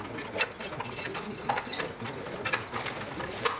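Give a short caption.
Light, scattered clicks and rustles of hands fitting black silicone tubing over safety wire.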